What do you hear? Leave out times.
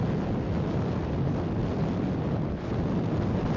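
Steady noise of an excursion boat under way: engine drone mixed with wind buffeting the microphone and water rushing past the hull.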